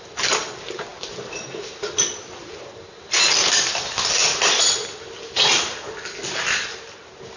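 Footsteps crunching and scraping over debris on a rubble-strewn floor, with clinks. The steps come irregularly, and the loudest crunching runs for about a second and a half from just before the middle.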